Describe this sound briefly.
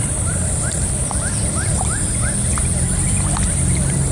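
Outdoor wetland ambience: a steady low rumble and a steady high buzz.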